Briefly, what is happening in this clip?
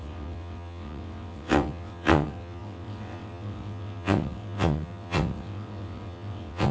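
Machete chopping at a stalk of sugar cane.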